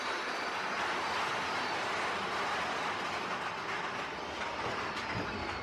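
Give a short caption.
Big Thunder Mountain Railroad mine-train roller coaster running along its track, heard from a seat on the train as a loud, steady rattling rush.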